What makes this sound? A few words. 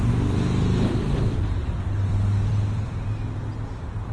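bridge traffic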